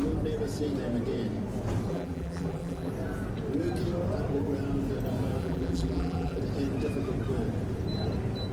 neoscenes: miners memorial in airport lounge